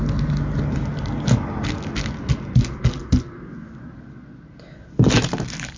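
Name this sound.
plastic bag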